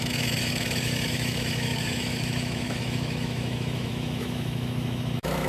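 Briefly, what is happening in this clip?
Gas engine of a Timbery M100 portable bandsaw mill idling steadily.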